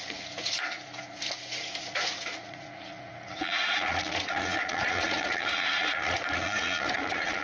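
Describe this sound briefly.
Load Master Legacy rear-loader garbage truck cycling its packer: a hydraulic whine and squealing, with trash crunching and clattering in the hopper, over the engine running.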